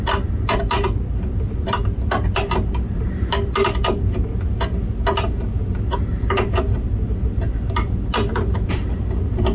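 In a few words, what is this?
hydraulic fittings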